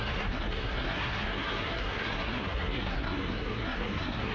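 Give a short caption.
Steady wind buffeting the microphone, low and gusty, over the wash of sea water below.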